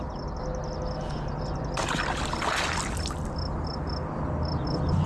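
Outdoor background by a ditch: a steady low hum, faint high insect chirps repeating, and a brief noisy rustle with a sharp click about one and a half seconds in.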